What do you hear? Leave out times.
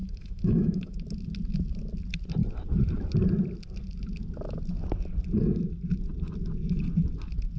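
Muffled underwater noise picked up by a submerged camera: a low rumble with irregular knocks and thuds, and faint crackling.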